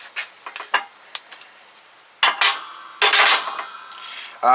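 Metal clinking and clanking as a G60 Corrado steel spindle and hub is handled and set down on a shop press's steel plate: a few light clicks, then two louder clanks, the second one ringing briefly.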